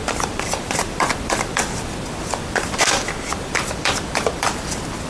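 A tarot deck being shuffled by hand: faint, irregular clicks and flicks of cards against each other, with a louder snap about three seconds in.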